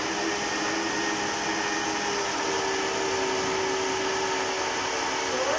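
An electric kitchen appliance's motor running steadily, a constant whirring noise.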